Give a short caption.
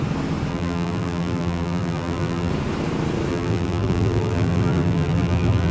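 Steady road-traffic noise.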